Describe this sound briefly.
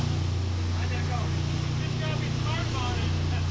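Charter fishing boat's engines running at cruising speed.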